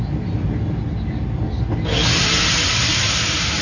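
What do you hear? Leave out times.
Power drill boring into a metal screen-window frame.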